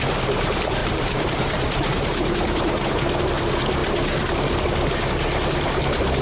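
Sherp all-terrain vehicle's engine running steadily under way, a constant loud drone with an even low hum.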